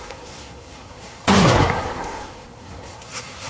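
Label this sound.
gunshot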